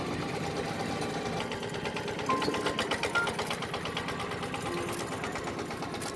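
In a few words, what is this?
walking tractor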